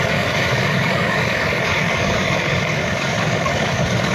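Handheld twin-nozzle gas brazing torch running on a screw-on gas canister, its flame hissing steadily while it heats a copper pipe joint to braze it.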